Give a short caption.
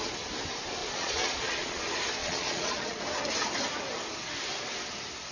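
High-pressure water jet from a car-wash spray gun, a steady hissing spray as it washes down a car's open engine bay.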